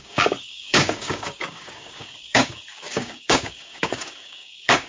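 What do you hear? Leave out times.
Insects chirring steadily.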